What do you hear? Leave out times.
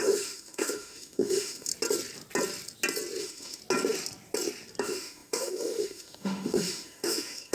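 Metal spoon scraping and clinking against an aluminium pot while stirring dry maize kernels in hot salt to pop them, with a rustle of kernels.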